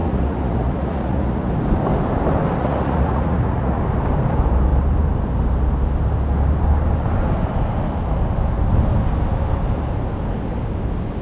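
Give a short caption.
A car driving on city streets: steady road and tyre noise over a low engine rumble, swelling louder several times.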